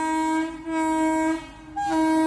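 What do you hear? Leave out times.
An approaching WAP-7 electric locomotive sounding its horn in four blasts of one steady note.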